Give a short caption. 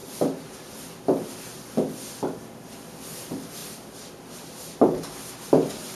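New high-heeled shoes stepping on a hard floor.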